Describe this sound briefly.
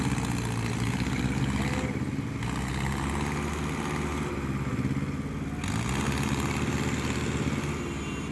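Diesel tractor engines working hard under load as one tractor tows a stuck Mahindra Arjun 605 and its loaded trailer through deep mud on a rope.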